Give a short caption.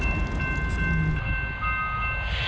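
Grade-crossing warning bell dinging steadily while a Metrolink commuter train approaches and sounds its multi-chime horn.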